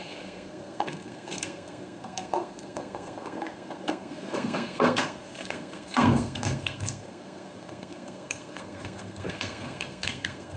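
Scattered light clicks and knocks of tools and small parts being handled on a workbench, as a cordless drill is picked up and a bit is fitted into its chuck. There are two louder knocks about four and a half and five and a half seconds in.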